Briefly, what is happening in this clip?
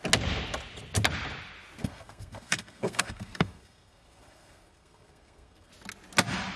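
Hinged storage door and lid on a boat's passenger console being handled.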